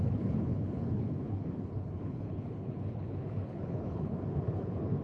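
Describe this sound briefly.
Steady low rumble of moving water and surf, muffled through a camera held underwater in a rock pool.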